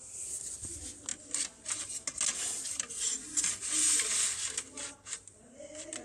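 A LEGO minifigure being pulled off a plastic baseplate by hand: several sharp plastic clicks and snaps, then a couple of seconds of rubbing and scraping from the fingers handling the pieces.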